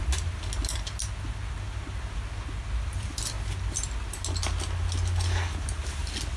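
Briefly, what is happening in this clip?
Scattered light clicks and taps, a dozen or so at uneven intervals, over a steady low rumble.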